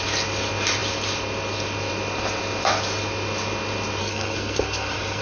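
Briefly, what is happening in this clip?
Knife cutting and trimming a raw whole chicken on a plastic cutting board: scattered clicks and taps of the blade on the board and wet squishing of skin and flesh.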